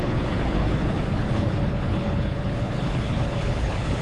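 Steady, loud rumble of vehicle engines and traffic, with a faint steady whine in the middle.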